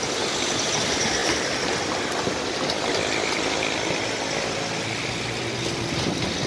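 Diesel locomotive engine running steadily, a constant rumble with a noisy hiss over it.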